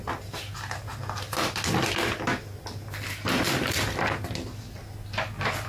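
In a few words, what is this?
plastic wrapping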